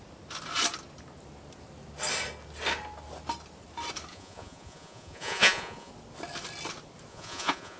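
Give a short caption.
Hot firebricks being loaded into a metal bucket: scattered clinks, knocks and scrapes of brick against metal.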